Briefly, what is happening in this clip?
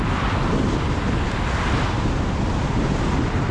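Steady wind buffeting the microphone of an electric motorbike riding at road speed, a dense low rushing noise with no engine sound.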